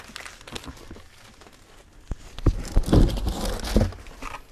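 Packaging rustling and crinkling as items are handled and dug out of a box, with scattered clicks. It gets busier and louder about halfway through, with a few low bumps.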